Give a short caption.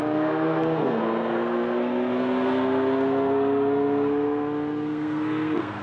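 A car accelerating hard.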